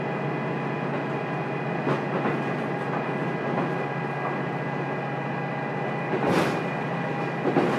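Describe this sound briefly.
Onboard running sound of a KiHa 200 diesel railcar, heard from the seat over the underfloor engine with the windows shut.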